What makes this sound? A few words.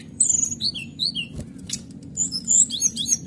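songbird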